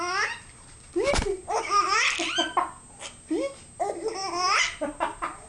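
A baby laughing in repeated peals with short pauses between them. A single thump about a second in.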